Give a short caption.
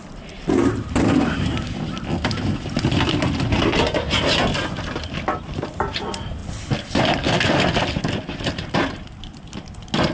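A run of irregular knocks, scrapes and clatters from hands at work at a camp fire: cutlery on a metal plate, and pine cones handled in a steel tin.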